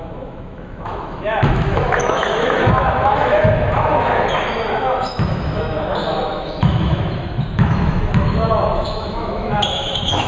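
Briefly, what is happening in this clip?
Indoor basketball game in a large, echoing gym: the ball bouncing on the hardwood floor amid indistinct voices of players and spectators.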